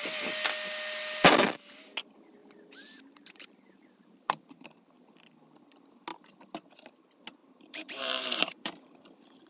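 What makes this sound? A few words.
angle grinder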